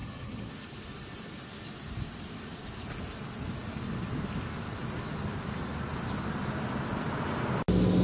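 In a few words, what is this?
boat engine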